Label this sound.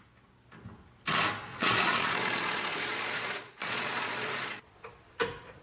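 impact wrench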